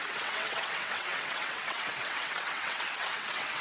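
Crowd applauding, with individual sharp claps standing out from the steady clapping.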